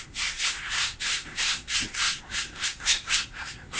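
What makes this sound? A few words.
paintbrush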